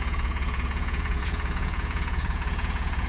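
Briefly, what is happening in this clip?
Tractor diesel engine running steadily, a rapid, even clattering pulse over a strong low hum, with no revving.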